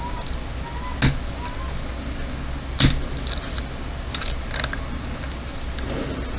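A steel lock pick and tension wrench working in the keyway of an American Lock 1100 series padlock: two sharp metallic clicks about two seconds apart, faint scraping and squeaks, and a few lighter ticks.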